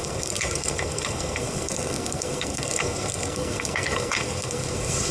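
Small twig-teepee campfire on birch bark and fatwood crackling as it catches, with scattered sharp pops, the loudest a cluster about three and a half seconds in.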